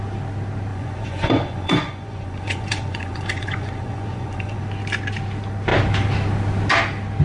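An egg rapped twice against the rim of a glass mixing bowl to crack it: two sharp knocks about half a second apart, then light clicks as the shell is broken open over the bowl. Another, softer knock near the end.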